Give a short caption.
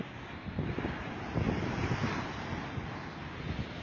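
Muddy flash-flood surge rushing in, with heavy wind buffeting the microphone.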